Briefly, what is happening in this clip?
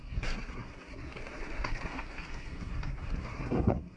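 Wind rushing over the microphone of a camera on a mountain bike riding fast down a dirt trail, with tyre noise and several sharp knocks and rattles as the bike hits bumps.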